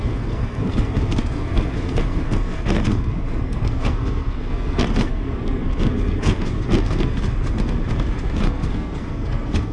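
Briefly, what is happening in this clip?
Wind rumbling over the microphone of a bicycle-mounted action camera while riding along a paved path, with frequent clicks and rattles from the bike over bumps.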